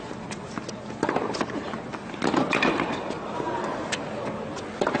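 Tennis ball struck by racquets during a rally on a hard court: a handful of sharp pops, about a second in, twice in quick succession about two and a half seconds in, and once more near the end.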